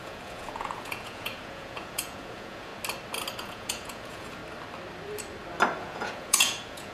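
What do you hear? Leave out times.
Small metal parts clinking and tapping: screws, a metal bracket and the inverter's finned metal case being handled and fitted back together. The clicks come in scattered clusters, with quiet stretches between them.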